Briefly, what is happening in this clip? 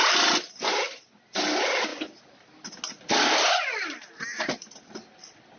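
Pneumatic wheel guns whirring in repeated short bursts during a race car's tyre change.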